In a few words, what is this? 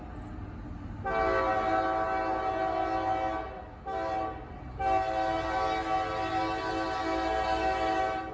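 freight train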